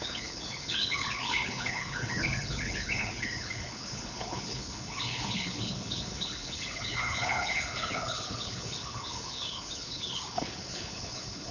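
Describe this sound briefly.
Outdoor woodland ambience: scattered bird chirps over a steady high insect hiss.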